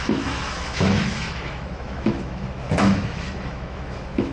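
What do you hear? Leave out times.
Water running and spraying in a commercial stainless-steel dish sink, with repeated clunks and knocks of dishware against the sink.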